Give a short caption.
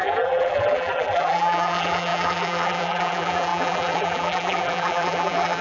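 Hair dryer switched on.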